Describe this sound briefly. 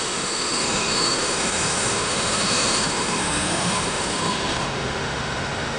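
A 2x72 belt grinder's 50-grit belt running at full speed over a 10-inch contact wheel, grinding 10-gauge steel with a steady rasping hiss. The 1.5-horsepower motor does not bog down under the load.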